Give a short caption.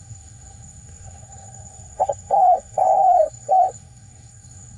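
Spotted dove cooing softly.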